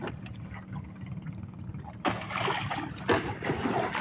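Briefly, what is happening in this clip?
Water trickling and splashing as wet collapsible net traps are handled over the side of a small wooden outrigger boat.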